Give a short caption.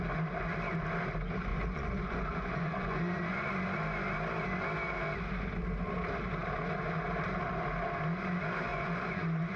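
Super Saloon speedway car's V8 engine running hard under race load, heard from inside the cockpit, its pitch rising and falling slightly through the laps.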